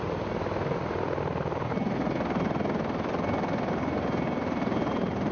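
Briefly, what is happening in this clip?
CH-53E Super Stallion heavy-lift helicopter running with its rotors turning: loud, steady turbine and rotor noise.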